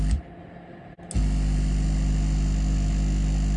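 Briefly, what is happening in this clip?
Small airbrush compressors running in turn.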